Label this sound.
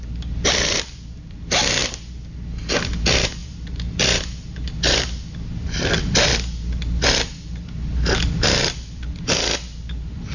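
impact wrench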